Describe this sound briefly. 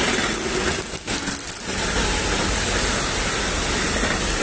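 Electric locomotive-hauled intermodal freight train running through a station.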